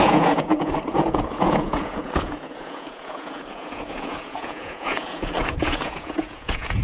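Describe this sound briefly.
Yeti SB6 mountain bike ridden over rough rock and dirt: tyres rolling and scrubbing, with frequent clicks, knocks and rattles from the bike as it hits the rocks.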